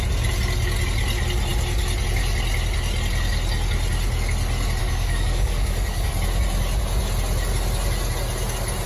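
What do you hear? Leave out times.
350 small-block Chevy V8 in a 1949 Chevrolet 3100 pickup idling steadily, with no knocking or other odd noise: the engine is running healthily.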